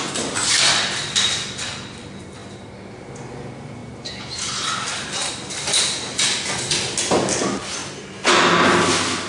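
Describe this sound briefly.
A metal bed frame dragged scraping across the floor.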